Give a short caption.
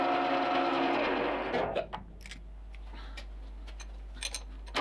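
A few sharp taps of a soft-faced hammer seating an aluminium bar in the vise.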